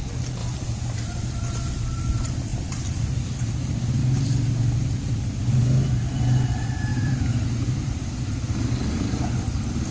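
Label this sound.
ATV engine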